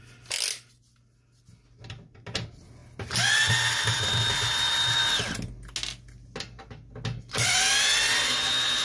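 Cordless drill-driver running twice, about two seconds each time, backing screws out of a laser printer's power supply board. Each run is a steady whine, with a few light handling clicks between the runs.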